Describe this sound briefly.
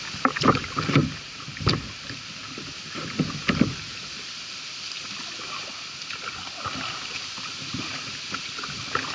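A kayak being paddled through floodwater: irregular splashes and drips from the paddle strokes over a steady hiss.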